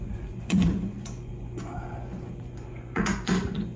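Cam-lock key turning the cams on a D1 camlock lathe spindle nose to release the chuck. There are sharp clunks: one about three-quarters of a second in, then two close together a little past three seconds.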